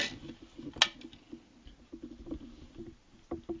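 Rocker paddle of a dimmer wall switch in an outdoor electrical box clicked twice, about a second apart, followed by faint handling noise and small ticks.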